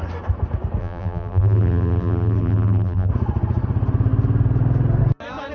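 Royal Enfield Classic 350's single-cylinder engine running on the move, with an even, rapid exhaust pulse, getting louder about one and a half seconds in. It cuts off suddenly near the end, and voices follow.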